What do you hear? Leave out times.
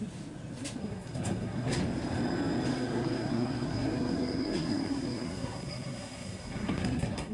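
71-931M «Vityaz-Moskva» low-floor tram running on the rails, heard from inside the car: a heavy low rumble with a few sharp clicks.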